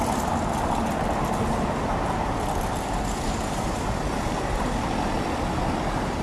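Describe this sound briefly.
Steady city street ambience: a continuous hum of road traffic with no single event standing out.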